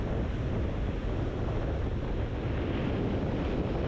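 Ocean surf washing in, a steady rush of water, with wind rumbling on the microphone.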